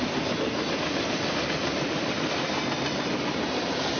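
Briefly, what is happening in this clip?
Freight cars of a BNSF manifest train rolling past, steel wheels running on the rails, loud and steady.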